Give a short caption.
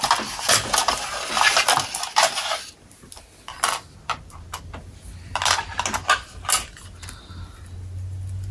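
Board-game pieces being set down on the board and table: irregular light clicks and taps.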